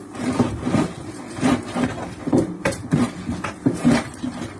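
Hands kneading a soft, wet bread dough in a glass bowl: an irregular string of short, soft slaps and pats as the dough is worked.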